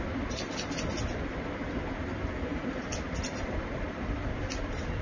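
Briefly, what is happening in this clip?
Hair-cutting scissors snipping a beard in short runs of quick cuts.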